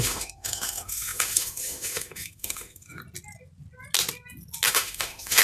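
Plastic bubble-wrap packaging crinkling and rustling as it is handled, then a few loud sharp cracks in the last two seconds as the wrap is cut open with scissors.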